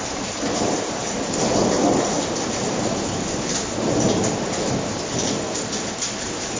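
Steady rain falling, with thunder rumbling in long rolling swells through the middle of the stretch.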